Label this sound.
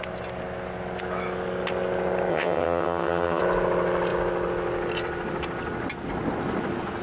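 aircraft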